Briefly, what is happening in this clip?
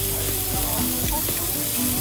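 Slices of meat sizzling on a hot domed tabletop grill pan, a steady hiss, with chopsticks turning the pieces.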